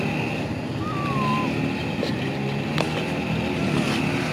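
Steady outdoor background hum, like a motor running, under a high steady drone, with one short whistled call about a second in.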